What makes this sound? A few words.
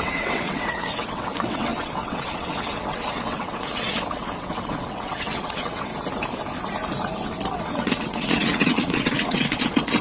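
boiling curry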